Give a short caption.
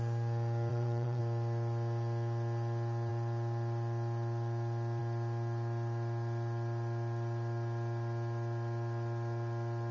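A steady, low, buzzy tone driving a Kundt's tube.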